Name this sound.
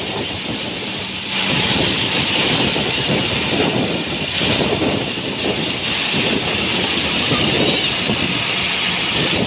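bus horn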